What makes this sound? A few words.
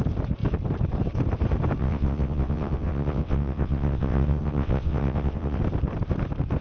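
wind noise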